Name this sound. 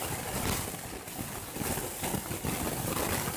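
road traffic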